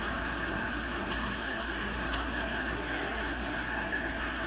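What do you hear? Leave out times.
Kubota compact tractor's diesel engine running steadily under load while pulling a cultivator.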